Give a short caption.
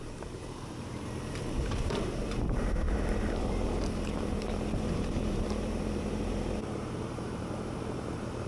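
Outdoor air-conditioning condensing unit running with a steady hum, its refrigerant charge nearly gone through a leak.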